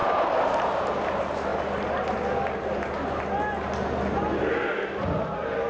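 Football stadium crowd ambience: a steady murmur of spectators with a few faint distant shouts.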